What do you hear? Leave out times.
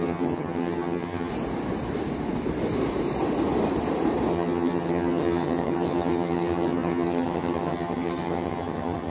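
Two metro trains passing on a curved open-air track.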